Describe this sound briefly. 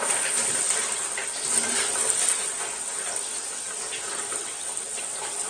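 Paneer cubes deep-frying in hot oil in a kadai, a steady sizzling hiss.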